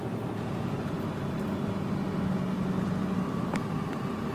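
Steady hum inside a moving car's cabin in city traffic, road and engine noise with no sharp events apart from one light click about three and a half seconds in.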